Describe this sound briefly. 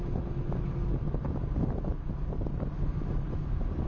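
Wind buffeting the microphone with steady road and engine noise heard from inside a car cruising at highway speed, a low engine drone showing through now and then.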